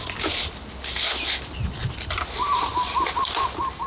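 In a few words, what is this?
plastic bag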